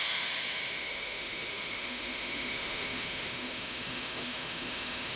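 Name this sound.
steam locomotive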